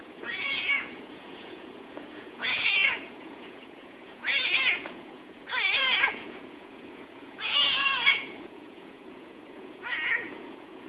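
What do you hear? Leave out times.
A domestic cat meowing over and over.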